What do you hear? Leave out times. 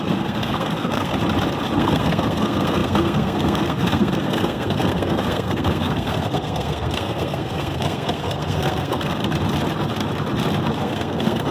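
Automatic car wash heard from inside the car.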